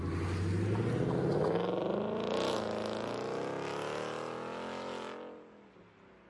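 Ford Mustang GT's 5.0 L Coyote V8 with its rear mufflers deleted, accelerating hard as it drives off. The pitch climbs, then drops as the car pulls away, and the sound fades out about five and a half seconds in.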